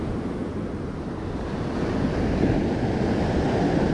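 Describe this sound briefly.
Surf breaking and washing up on a sandy beach, swelling and easing as the waves come in, with wind buffeting the microphone.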